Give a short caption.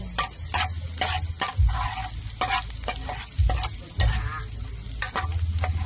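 Chopped garlic sizzling in hot oil in a frying pan, with a metal spatula scraping and knocking against the pan as it is stirred, giving many sharp clicks over the frying.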